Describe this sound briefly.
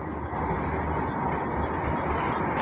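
Open-top freight wagons of a goods train rolling past on the rails, a steady rumble and rattle of wheels on track, with brief high squeals now and then.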